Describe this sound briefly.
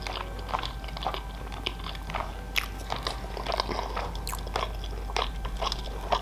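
Close-miked chewing of a mouthful of sushi rolls: a steady run of small wet clicks and smacks from the mouth.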